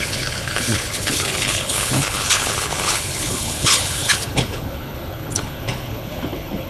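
Stick-welding arc from a Dynaweld WRA-252 waterproof arc welder set to 65 amps, hissing and crackling with sharp pops now and then as the rod burns on its own while water is sprayed over the work. The high hiss drops away about four and a half seconds in.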